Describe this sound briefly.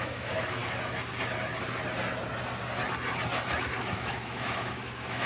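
Vacuum cleaner running over dirty carpet: a steady motor hum under a whooshing rush of air whose level keeps rising and falling as the vacuum is worked back and forth.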